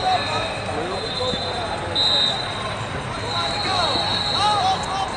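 Wrestling shoes squeaking in short chirps on the mat as two wrestlers scramble, over the background voices of a large hall.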